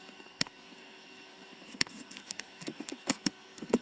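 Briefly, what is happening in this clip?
Typing on a computer keyboard.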